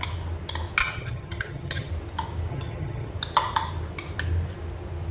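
A spoon tapping and scraping butter out of a plastic measuring cup into a mixing bowl: a scatter of light, irregular clicks and taps over a steady low hum.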